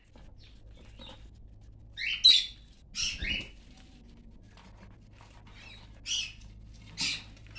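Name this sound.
cockatiel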